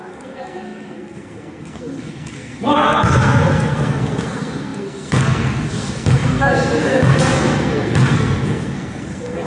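A basketball bounced on a hardwood gym floor about once a second, the dribbles before a free throw. Voices fill the hall from about two and a half seconds in.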